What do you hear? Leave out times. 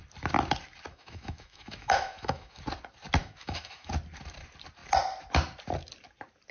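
A dog gnawing and crunching a lamb bone.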